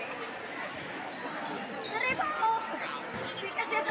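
A basketball game in a large covered court: a ball bouncing on the court over steady spectator chatter, with voices shouting from about two seconds in.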